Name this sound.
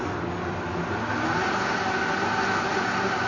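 blender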